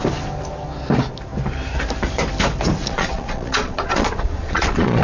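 A run of knocks and clicks of handling and movement, with a sharp knock about a second in and a louder, longer bang near the end.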